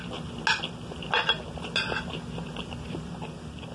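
Metal spoon clinking against a plate while scooping fried rice: three sharp clinks about two-thirds of a second apart, then a softer scrape.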